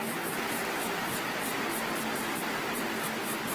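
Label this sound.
colored pencil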